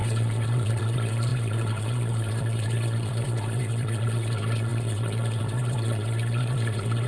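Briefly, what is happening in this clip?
Insignia washing machine running a quick wash cycle.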